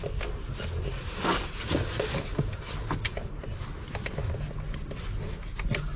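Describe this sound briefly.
Scattered light clicks and knocks of gloved hands handling a plastic engine air filter housing and intake duct as it is fitted back together.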